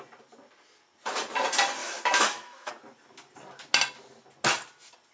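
Metal pots and pans clattering and scraping for about a second, then two sharp metallic clanks as a frying pan is set down on a gas stove's burner grate.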